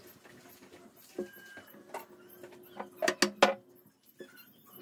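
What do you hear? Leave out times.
Pieces of wood knocking together as a wooden bracket is fitted and pressed onto a wooden stand by hand: a few scattered sharp knocks.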